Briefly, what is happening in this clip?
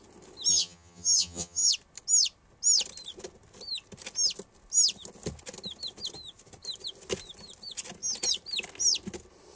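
Shamo chicks peeping.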